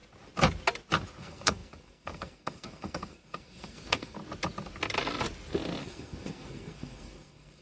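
Hard plastic clicks and knocks from a Renault Twingo's climate control panel and dashboard trim as the panel is pushed and worked into its seat, densest in the first couple of seconds, then a brief rustling noise about five seconds in.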